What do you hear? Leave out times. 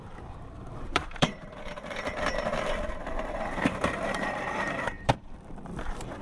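Skateboard wheels rolling over concrete, a continuous grinding rumble, with sharp clacks of the board hitting the ground now and then.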